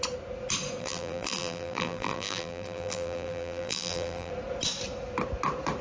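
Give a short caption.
Farrier's hammer tapping on horseshoe nails at a horse's hoof: a long run of sharp metallic taps, irregular, in quick pairs and short bursts with brief pauses between.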